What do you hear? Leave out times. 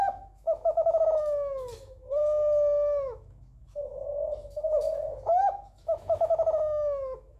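Female Kelantan-type spotted dove (derkuku Kelantan) cooing.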